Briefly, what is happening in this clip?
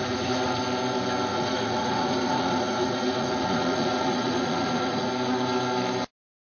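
Six-rotor agricultural spray drone hovering: a loud, steady buzz of its propellers and motors, made of many even tones.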